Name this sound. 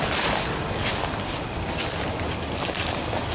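footsteps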